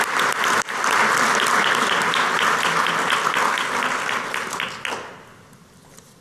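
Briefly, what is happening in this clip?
Audience applauding, many people clapping at once.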